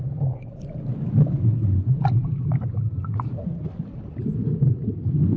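Muffled churning water heard underwater around a swimmer, a low rumble with bubbles gurgling and scattered small clicks and pops.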